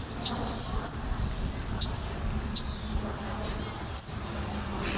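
An agitated bird calling: two high whistled calls that drop in pitch and then level off, then a run of short sharp chips about three a second near the end. A louder sudden sound comes just before the chips, over a low rumble on the microphone.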